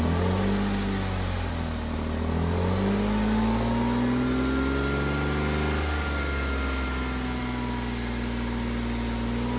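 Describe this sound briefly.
2004 Porsche Boxster S 3.2-litre flat-six running through a freshly installed FabSpeed Maxflo exhaust, heard at the tailpipes.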